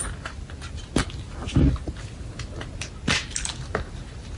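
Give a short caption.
Hands squeezing and crumbling chunks of gym chalk into powder.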